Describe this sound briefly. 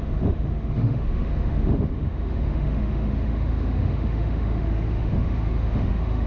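Caterpillar 140H motor grader's diesel engine running steadily under load as the grader works close by, levelling a gravel sub base with its blade.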